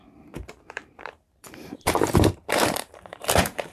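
Plastic packaging and candy wrappers crinkling and rustling as hands rummage through a cardboard parcel box: a few light clicks at first, then louder bursts of crinkling from about halfway.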